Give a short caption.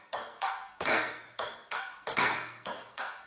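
Celluloid-type table tennis ball in a continuous solo rally against an MDF rebound backboard.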